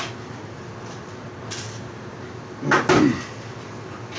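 Two hard knocks in quick succession about three seconds in, as the plastic housing and circuit board of a wireless access point are handled and shifted.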